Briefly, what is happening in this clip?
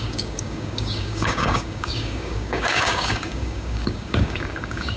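Soft wet handling sounds as coffee-soaked biscuits are dipped and laid in a metal cake tin.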